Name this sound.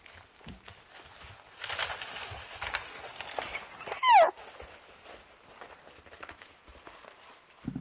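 bow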